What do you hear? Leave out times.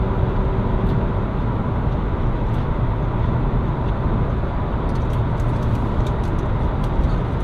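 Steady road and tyre noise of a car driving on a wet freeway, heard from inside the cabin.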